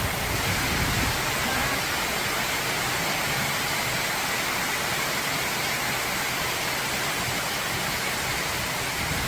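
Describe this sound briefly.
Heavy tropical rain falling in a steady, even hiss.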